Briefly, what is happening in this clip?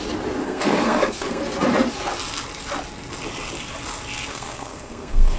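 Garden hose spray nozzle hissing steadily as water is sprayed onto a car.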